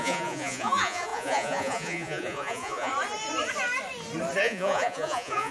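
Several people talking at once, their voices overlapping in chatter.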